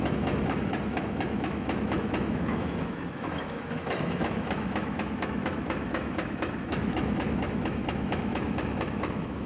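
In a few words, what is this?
hydraulic breaker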